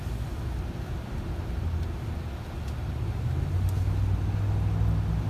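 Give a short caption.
Low rumble of slow highway traffic heard from inside a car cabin, with a semi-truck running alongside.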